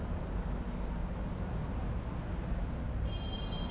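City street traffic: a steady low rumble of passing vehicles. A high, steady squeal starts about three seconds in.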